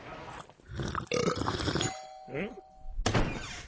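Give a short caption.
A person's short non-word vocal sounds and a questioning "hm?".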